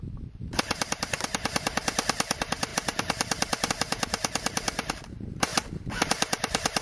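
Airsoft Thompson M1A1 submachine gun firing on full auto as a rapid, even string of sharp clicks. It fires one long burst of about four seconds, then after a short pause with a single click, a second burst of about two and a half seconds.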